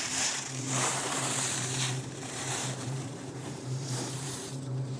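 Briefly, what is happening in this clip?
Skis carving and scraping over packed snow in repeated swishes that swell and fade, over a steady low mechanical hum.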